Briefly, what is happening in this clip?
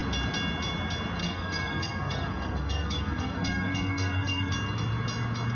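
Railroad grade-crossing warning bell ringing in a fast, steady rhythm while the gates lower.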